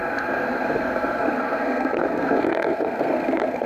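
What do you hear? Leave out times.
Bicycle ride heard through a mounted camera: a steady rush of wind and tyre noise on the pavement.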